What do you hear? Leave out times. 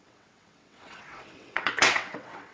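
Small plastic cake moulds being handled and set down on a tabletop: light taps and scrapes.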